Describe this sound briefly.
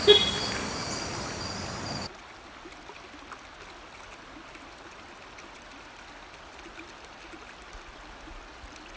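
Creekside ambience.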